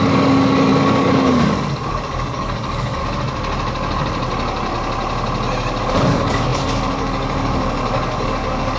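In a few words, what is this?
garbage truck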